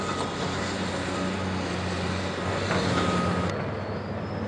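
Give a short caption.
Hydraulic excavator's diesel engine running steadily.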